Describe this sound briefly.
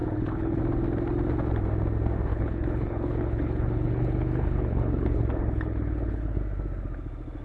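Honda NC700's parallel-twin engine running as the bike is ridden along a rough dirt track.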